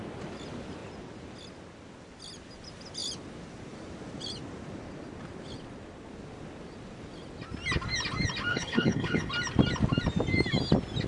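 A low, steady wash of outdoor ambience with a few faint, distant gull cries. About two-thirds of the way in, a flock of gulls starts calling loudly: many short calls crowding over one another.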